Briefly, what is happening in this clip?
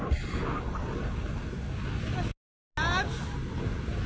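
Wind rushing over a helmet- or bar-mounted action camera's microphone during a parasail flight: a loud, uneven low rumble.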